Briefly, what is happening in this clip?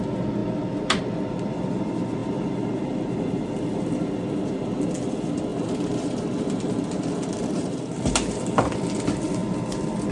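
Kitchen background: a steady hum with a faint tone, broken by scattered knocks and clatters of pans and utensils being handled.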